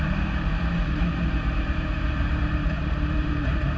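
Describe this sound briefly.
The Aprilia RSV4 V4 engine of a Wolf Thunder GB08 race prototype, heard from the cockpit: it revs up briefly.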